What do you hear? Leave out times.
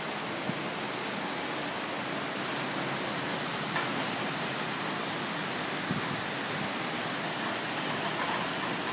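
Heavy rain downpour: a steady, even rush of rainfall with a few faint ticks.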